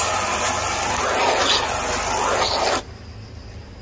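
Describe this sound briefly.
Water jetting from a garden hose spray nozzle into a plastic shopping bag being rinsed out.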